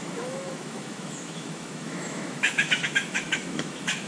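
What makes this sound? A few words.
animal call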